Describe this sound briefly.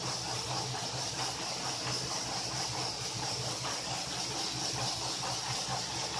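Carrot roller washing machine running: a steady low motor hum with water hissing from the spray nozzles onto the carrots.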